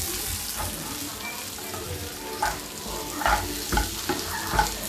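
Prawns frying in oil with sautéed onion and spice powders in a stainless steel frying pan: a steady sizzle while a spatula stirs and scrapes through them. Several sharper scrapes come in the second half.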